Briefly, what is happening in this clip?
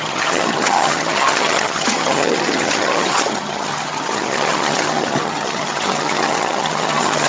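Small waves washing and lapping against shoreline boulders, with water splashing around people wading in the shallows.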